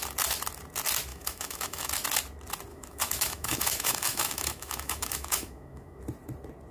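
Stickerless 3x3 speedcube being turned fast by hand: rapid plastic clicking of the layers, stopping about five and a half seconds in.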